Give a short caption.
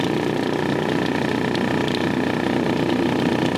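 Subwoofer driven hard by a low tone of about 40 to 60 Hz, its cone buzzing steadily as a blob of cornstarch-and-water slurry bounces on it.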